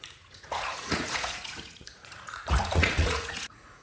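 Water scooped by hand from a filled sink and splashed onto the face to rinse off shaving lather, in two rounds: one about a second in and one near the end.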